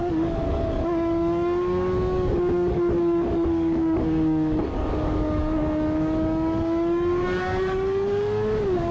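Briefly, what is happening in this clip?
On-board motorcycle engine running at high revs under steady throttle.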